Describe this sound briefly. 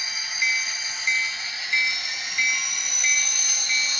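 N scale model train running on the track, its small locomotive motor giving a steady high-pitched whine.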